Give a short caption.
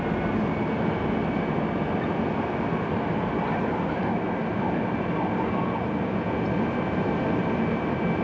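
Fire engine's diesel engine and fire pump running steadily at raised revs while pumping water to the hose lines: a loud, even mechanical rush that does not let up, with faint steady high whining tones.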